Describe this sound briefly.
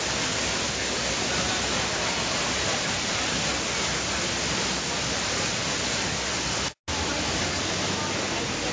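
A steady rush of water from the Prometheus fountain's jets.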